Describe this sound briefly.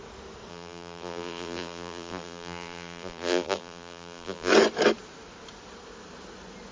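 Honeybees buzzing in a steady hum around an opened hive.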